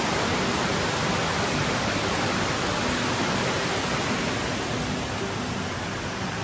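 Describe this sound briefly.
Rocky mountain stream rushing over stones.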